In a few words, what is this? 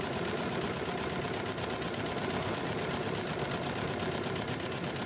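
embroidery machine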